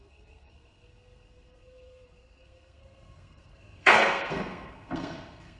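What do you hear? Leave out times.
Two-post vehicle lift lowering a full-size pickup: a faint steady whine with a slowly rising tone as it comes down.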